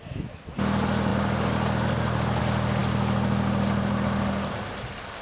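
A steady low engine hum with a rushing noise over it, starting abruptly about a second in; near the end the hum cuts off and the rushing fades away.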